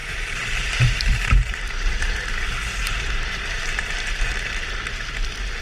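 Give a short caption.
Hard PVC sleeves on a drift trike's rear wheels hissing as they slide over the asphalt on a fast downhill run, with wind rumbling on the helmet-mounted microphone.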